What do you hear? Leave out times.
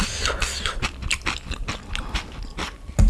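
Close-miked chewing and wet mouth sounds of someone eating dal and rice.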